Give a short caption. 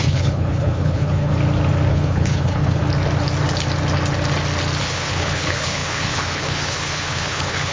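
Battered bugak slices frying in a deep fryer of hot oil.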